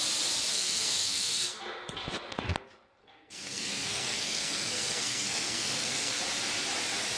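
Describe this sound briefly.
Paint spray gun hissing as it sprays paint onto woodwork. The trigger is held in four long bursts with short pauses between them.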